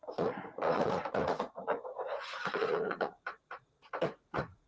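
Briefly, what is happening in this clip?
Clattering and rustling of a power cord and plastic being handled.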